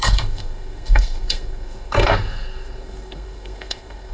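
Small flush cutters snipping the legs of a shorted output transistor on an amplifier board: a few sharp clicks about a second apart. The loudest comes near the middle, with a brief metallic ring after it.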